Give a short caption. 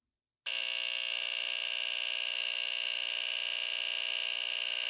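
Edwards squealer horn of a Gentex-made NuTone photoelectric smoke detector sounding its alarm: a loud, very raspy buzz at a steady high pitch, modulated because the unit runs off AC mains.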